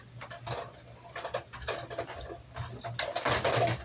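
Comforter being flipped and shaken out over a bed: fabric rustling and swishing in irregular bursts, loudest about three and a half seconds in.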